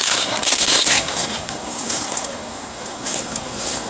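Light brasso-print saree fabric rustling and crinkling as it is handled and unfolded. The rustles are loudest at the very start and again about a second in, with softer ones later.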